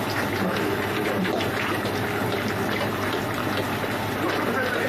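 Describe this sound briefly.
Tibetan mastiff puppies eating side by side from metal bowls: faint chewing and small clicks against the bowls, mixed with soft whimpering, cooing puppy grunts.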